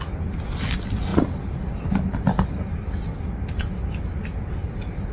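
Chewing a seasoned potato wedge, with a few short, faint mouth clicks.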